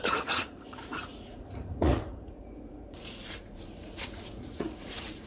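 Kitchen handling noises: a few light clicks and taps, one solid knock with a low thud about two seconds in, then soft rustling of disposable plastic gloves working a ball of bread dough.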